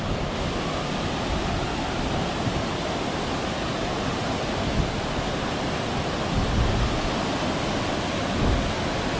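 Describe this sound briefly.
Waterfall rushing steadily, a constant dense hiss of falling water.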